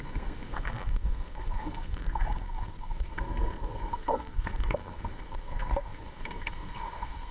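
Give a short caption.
Underwater sound picked up by a submerged camera: a steady low rumble of water moving around the housing, with scattered clicks and crackles and a faint steady hum.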